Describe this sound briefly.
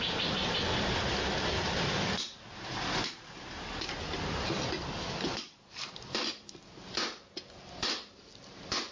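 Hand hammer forging a red-hot bearing-steel parang blade on a round steel anvil block.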